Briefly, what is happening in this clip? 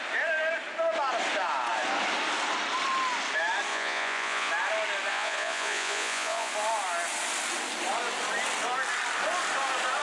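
A pack of hobby stock race cars running on a dirt oval, their engines revving and easing as they go through the turns and down the straights, the pitch wavering up and down.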